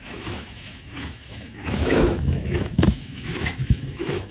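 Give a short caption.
Miniature donkey munching hay from a tub close up: rhythmic crunching chews and rustling of dry hay.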